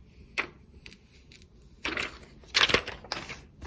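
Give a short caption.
Light handling sounds of heat transfer vinyl being worked by hand: irregular small clicks, scratches and short peeling or tearing rasps.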